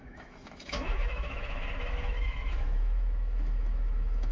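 Bucher Duro expedition truck's diesel engine pulling away from a standstill: a sudden rise about a second in, then a steady loud low drone, with a higher whirring for about two seconds as it sets off.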